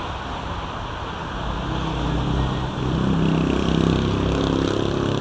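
Street traffic: cars driving past on the road, with one car's engine and tyres growing louder and at their loudest about three to four seconds in as it passes close.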